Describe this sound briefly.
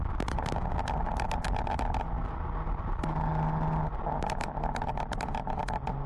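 BMW S55 twin-turbo inline-six of an M4 Competition, breathing through equal-length resonated midpipes, stock catted downpipes and Eventuri intakes. It runs steadily.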